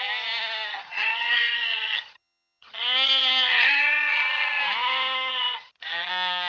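Sheep bleating over and over, wavering drawn-out bleats that overlap one another in three runs, each cut off abruptly, with short gaps between.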